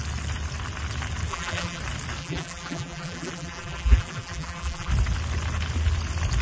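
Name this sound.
frying fish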